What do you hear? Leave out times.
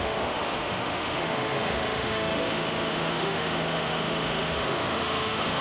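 Small engine running steadily: a constant drone with a few held tones and no change in speed.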